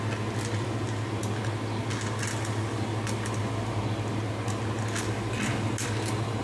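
Scattered light clicks of a green beaded chain being handled and pressed into a circle on a charger plate, the sharpest pair near the end, over a steady low hum.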